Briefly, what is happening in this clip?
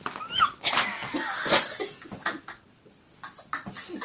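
Girls laughing in short broken bursts.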